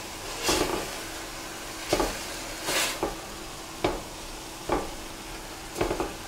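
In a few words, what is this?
frying pan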